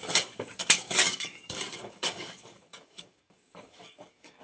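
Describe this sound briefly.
Hand tool digging and scraping into stony ground.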